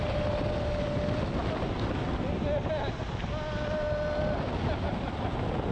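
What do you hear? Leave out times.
Snow tubes sliding fast down a groomed snow lane: a loud, steady rush of wind on the microphone and tube-on-snow hiss.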